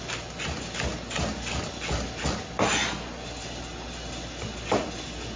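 Chef's knife dicing carrot on a plastic cutting board: a quick, uneven run of short knocks, about three a second, as the blade goes through the carrot and strikes the board, with a few sharper knocks among them.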